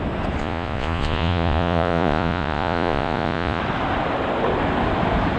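Sea surf washing onto a sandy beach, a steady rushing that swells a little after the first second.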